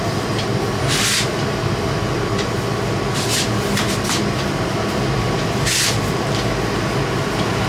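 Short crackling rustles of gel-stiffened curly hair being scrunched by hand to break the gel cast, about five of them, the loudest about a second in and about five and a half seconds in, over a steady low hum.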